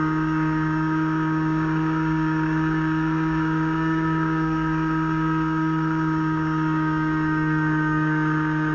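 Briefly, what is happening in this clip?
Finwing Penguin model plane's brushless electric motor and propeller running in flight, heard from on board: a steady buzzing whine over a low rumble of air on the microphone.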